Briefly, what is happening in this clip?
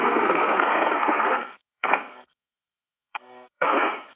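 Radio-loop static.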